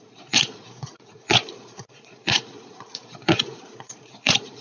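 A stack of trading cards thumbed through in the hands, each card moved giving a short click, about one a second, five in all.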